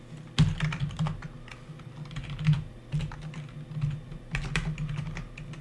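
Typing on a computer keyboard: irregular key clicks as code is entered.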